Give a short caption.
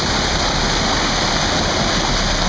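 Steady rush of churning white water along a boat's hull, a continuous noisy wash.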